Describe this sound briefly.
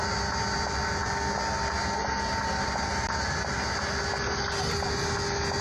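Steady mechanical drone of heavy engines idling on a ferry's enclosed vehicle deck, with several constant hums.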